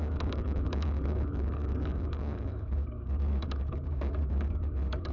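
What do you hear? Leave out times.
Wind buffeting the microphone of a bike-mounted camera while riding, a loud steady low rumble, with sharp rattles and clicks from the bicycle rolling over paving stones.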